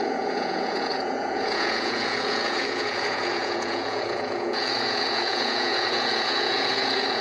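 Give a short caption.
1:16 RC Panzer IV model tank driving, its electric drive motors and gearboxes whining steadily.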